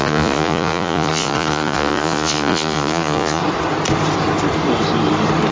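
Trading cards being handled, with a few light clicks and one sharper snap about three and a half seconds in, over a steady low hum.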